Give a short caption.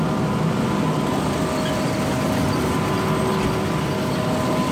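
John Deere combine harvesting soybeans, heard from outside the cab.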